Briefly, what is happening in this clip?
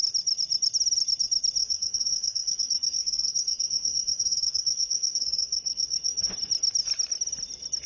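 Cricket chirping in a steady, high, unbroken trill of fast pulses.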